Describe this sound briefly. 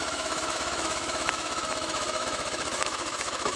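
Royal Enfield single-cylinder motorcycle engine running under way, with wind noise on the microphone.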